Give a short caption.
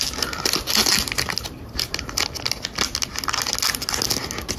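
Foil-wrapped Pokémon Lost Origin booster pack being crinkled and torn open, irregular crackling rustles with a few sharper rips.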